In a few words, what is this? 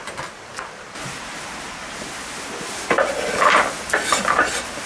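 metal dishes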